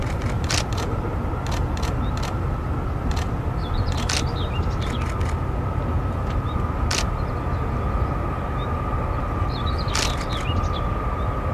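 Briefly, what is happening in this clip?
Distant low rumble and steady whine of a Boeing B-52H's eight Pratt & Whitney TF33 turbofans as the bomber rolls out after landing, the whine slowly sinking in pitch.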